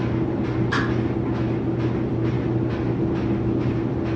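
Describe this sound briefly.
Gas furnace running with its newly replaced draft inducer motor: a steady mechanical hum with a faint, regular ticking.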